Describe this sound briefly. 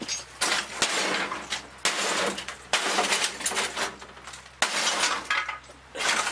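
Sledgehammer blows smashing the plastic back cabinet of a CRT television, each strike cracking plastic and scattering broken debris with a crunch and clatter.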